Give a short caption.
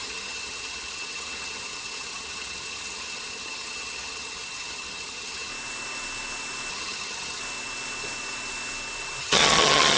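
Stick-welding arc from a 3/32-inch 7018 electrode at about 100 amps on a Miller Multimatic 220 AC/DC, burning steadily as the rod is run down to its stub, with a faint steady whine underneath.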